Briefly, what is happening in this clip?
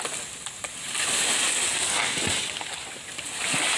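Pole-mounted oil palm harvesting sickle (SBL M222A) cutting into a palm's frond and bunch stalks high in the crown.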